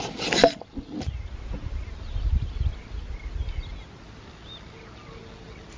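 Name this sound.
chopping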